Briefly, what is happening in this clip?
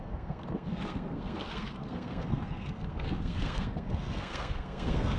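Wind buffeting the microphone in a steady low rumble.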